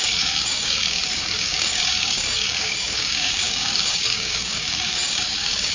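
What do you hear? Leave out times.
Clockwork motor of a wind-up tin toy tricycle running after release: a steady mechanical gear whirr with a high click repeating at an even pace.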